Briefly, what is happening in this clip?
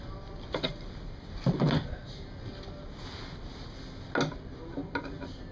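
Scattered sharp metal clicks and knocks from an adjustable wrench and parts being handled at the flywheel magneto of a British Seagull outboard motor.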